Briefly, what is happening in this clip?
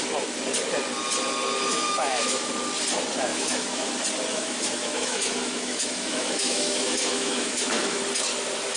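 Automatic spiral paper tube machine making toilet paper roll cores, running steadily: a continuous mechanical hum with a few steady tones and a regular, evenly spaced clicking.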